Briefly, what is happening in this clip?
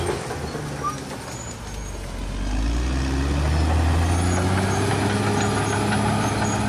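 Caterpillar D6R XL bulldozer's diesel engine working under load.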